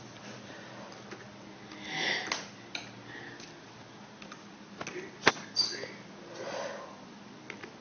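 Irregular clicks and taps of a laptop's keys and touchpad pressed by a small child's fingers: a few sharp clicks among quieter taps, with a couple of soft breathy sounds between.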